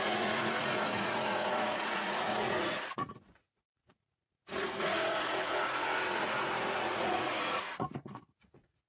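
A power jigsaw cutting a wooden board, run in two bursts of about three seconds each with a pause between. Each burst ends with a sharp knock.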